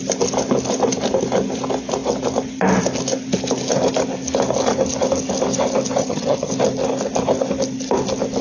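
Stone pestle (tejolote) grinding and scraping roasted serrano chiles against the rough volcanic stone of a molcajete, a quick steady run of gritty strokes with one sharper knock about three seconds in.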